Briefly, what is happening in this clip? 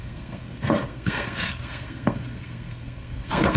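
A chef's knife cutting down through a soft, rehydrated block of koyadofu (freeze-dried tofu) onto a wooden cutting board.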